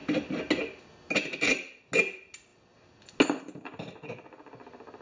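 Light metallic clinks and knocks from a small yard tractor wheel and its steel axle shaft being handled and turned over. There are two sharper knocks, one a little past one and a half seconds in and one about three seconds in.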